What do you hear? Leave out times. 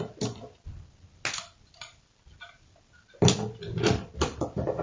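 K'nex plastic rods and connectors clicking and clattering as they are handled and fitted together.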